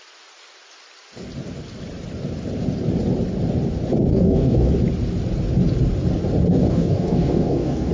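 Rolling thunder rumble that starts suddenly about a second in and builds, with louder rolls around the middle and again later.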